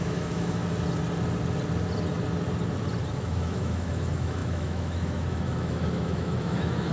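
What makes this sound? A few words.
combine harvester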